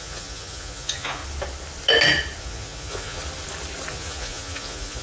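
Ground garlic paste frying in oil in a steel kadai, sizzling faintly with light crackles as it is stirred, and one sharp metallic clink a little over one and a half seconds in.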